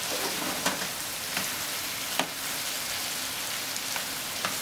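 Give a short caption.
Ground pork, sliced eggplant and onion sizzling steadily in a frying pan, with a spatula now and then scraping and knocking against the pan as the food is turned.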